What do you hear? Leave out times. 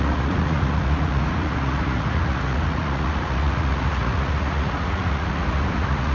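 Steady low rumble of a running vehicle engine with road traffic.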